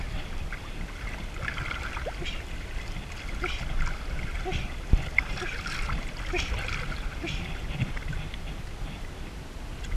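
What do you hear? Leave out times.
Lake water sloshing and splashing around horses wading and swimming, over a steady low rumble. A few sharp knocks come through.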